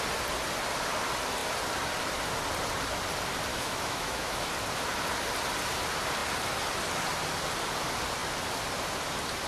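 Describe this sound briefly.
Steady rain falling, an even hiss throughout.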